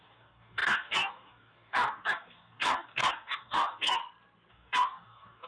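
A small dog barking at a carpet sweeper being pushed over the carpet: about a dozen short, sharp barks in quick runs of two to five, starting about half a second in.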